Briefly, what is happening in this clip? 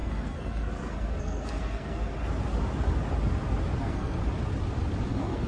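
Street traffic noise: motor vehicles, a lorry and cars, running close by on a narrow town street, as a steady noise without distinct events.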